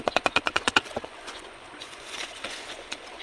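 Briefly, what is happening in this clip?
Two rapid runs of sharp knocks or clicks.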